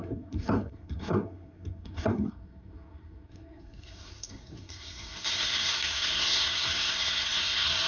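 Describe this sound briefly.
Kitchen knife dicing an onion on a wooden cutting board.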